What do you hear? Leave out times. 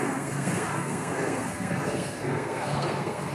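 Corrugated cardboard production line and its stacker running: a steady, dense mechanical clatter over a constant low hum.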